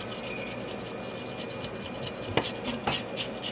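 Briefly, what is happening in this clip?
Scaling a fresh fish with a metal blade in a stainless steel sink.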